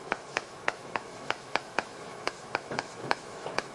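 Chalk on a chalkboard while writing by hand: a dozen or so sharp taps and short scratches, about three a second.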